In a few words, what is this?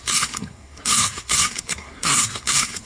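spray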